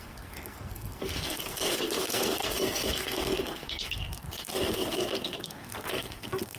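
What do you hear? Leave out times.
Hot coals being set by gloved hand onto the cast-iron lid of a hanging Dutch oven: irregular clinks, knocks and scrapes.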